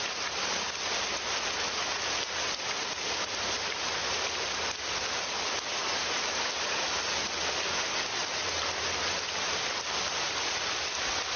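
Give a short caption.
Steady heavy rain, an even hiss that neither builds nor lets up.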